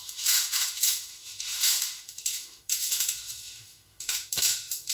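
Soaked parboiled rice being tipped and pushed off a plate into a non-stick frying pan: the grains spill onto the pan in several short bursts of gritty, hissing noise.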